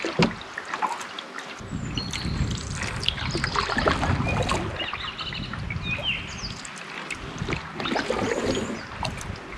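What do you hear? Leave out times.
Canoe paddle strokes on calm water.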